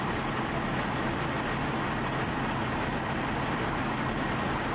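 A fire engine's diesel engine running steadily, a constant low hum with no change in speed.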